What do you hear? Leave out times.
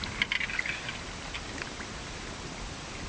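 Lake water lapping and trickling against a small boat's hull.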